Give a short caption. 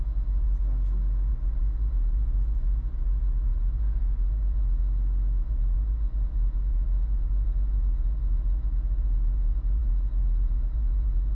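A heavy engine running at a steady idle.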